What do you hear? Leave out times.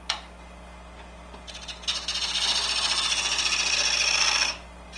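Scraper cutting the spinning wood of a bottle neck on a wood lathe.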